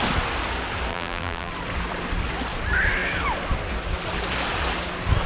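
Small sea waves lapping and washing onto a sandy shore, with wind buffeting the microphone in gusts. A faint high gliding call is heard about halfway through.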